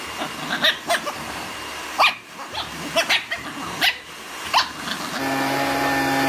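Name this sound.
dog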